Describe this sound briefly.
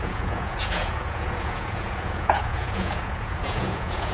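Kitchen knife chopping onion on a wooden cutting board.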